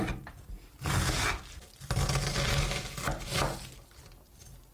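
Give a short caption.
Chef's knife slicing and dicing a raw onion on a wooden cutting board.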